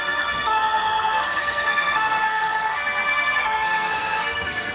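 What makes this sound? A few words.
siren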